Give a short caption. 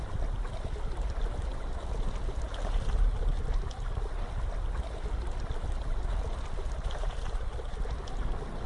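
Steady rushing water of a waterfall: an even wash of noise with a heavy low rumble.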